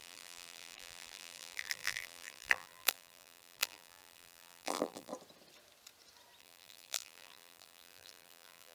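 Knife blade striking a raw eggshell: several sharp taps about half a second to a second apart, then a short crackle as the shell breaks open around four and a half seconds in, and a lighter click later on.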